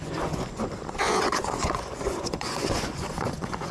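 Handling sounds of a folding knife and a cardboard box: scattered clicks and knocks, with a short scraping rustle of cardboard about a second in.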